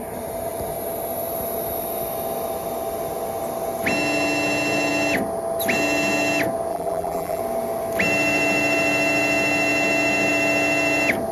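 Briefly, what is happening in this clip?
Unloaded NEMA 23 stepper motors, driven by a G540 stepper controller, whining at a steady pitch while they are jogged.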